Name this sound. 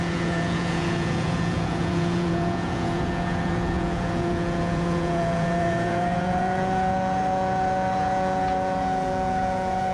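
farm machinery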